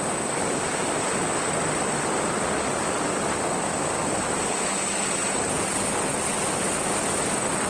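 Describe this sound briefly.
Radio-controlled drone's motors and propellers running steadily in flight, heard from the camera it carries: a dense whirring rush with a constant high whine and a low hum.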